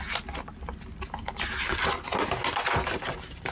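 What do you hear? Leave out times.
Plastic wrapping and a folded paper playmat rustling and crinkling in irregular bursts as they are handled, pulled free and unfolded, with a few sharp clicks.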